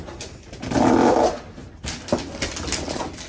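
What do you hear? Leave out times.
Rustling and handling of a large gift-wrapped box being pulled out from under bed blankets and lifted, in a few short bursts.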